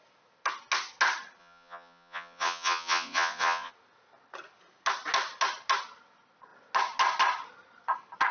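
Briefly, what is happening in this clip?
Hammer tapping on a large metal socket used as a seal driver, pressing a new crankshaft front seal into an engine's timing cover.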